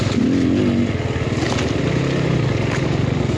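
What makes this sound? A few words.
dirt bike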